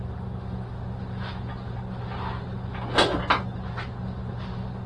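A few knocks of the steel door shell being shifted on the workbench: two sharp ones about two and a half seconds in and a lighter one about a second later, over a steady low hum.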